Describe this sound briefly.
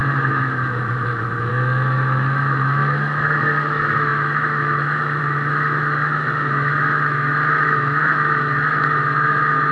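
Ski-Doo snowmobile engine running under way. The engine note drops and picks up again a few times as the throttle eases off and opens.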